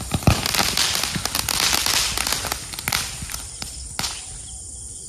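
A homemade bundle of twenty sky-shot rockets going off in quick succession: a rapid string of crackling launches and small pops. It is densest in the first three seconds and tails off, with the last one about four seconds in.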